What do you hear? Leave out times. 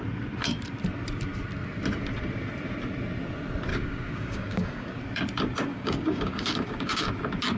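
A socket ratchet clicking as it backs out a 10 mm bolt.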